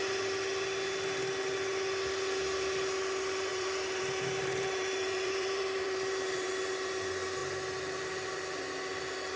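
Electric hand mixer running at a steady speed, its beaters whipping cream in a bowl. The motor gives an even whine that holds one constant pitch.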